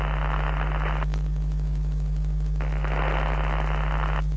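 A steady low electrical hum with soft static hiss laid over it in two stretches of about a second and a half each, one at the start and one past the middle.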